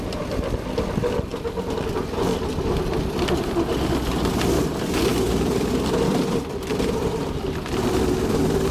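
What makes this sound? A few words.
go-kart engine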